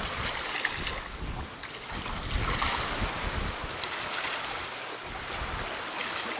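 Wind buffeting the microphone, in gusty low rumbles, over the rush of sea water along the hulls of a sailing catamaran under way.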